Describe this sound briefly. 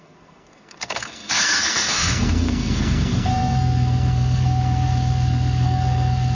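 2007 Chevrolet Silverado's engine started.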